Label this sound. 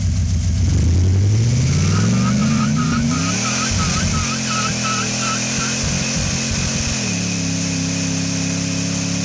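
V8 engine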